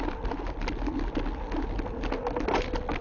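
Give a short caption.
Mountain bike ridden over a rough dirt trail, heard from a handlebar-mounted camera: steady tyre and wind noise with frequent sharp clatters and knocks as the bike hits bumps.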